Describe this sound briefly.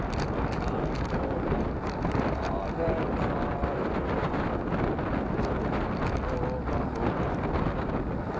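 Wind rushing over a handlebar-mounted camera's microphone on a moving road bike, with steady tyre and road noise and small rattles from the bike.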